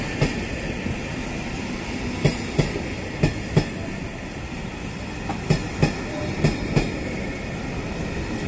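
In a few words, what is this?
train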